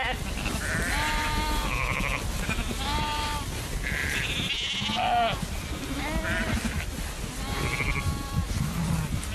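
A flock of sheep bleating, with separate calls following one another and some overlapping. The loudest bleats come right at the start and about four and a half seconds in.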